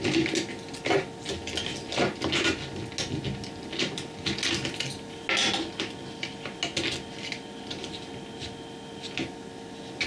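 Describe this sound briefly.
Irregular small clicks, taps and clinks of a precision screwdriver and tiny screws against a handheld computer's opened casing as it is taken apart.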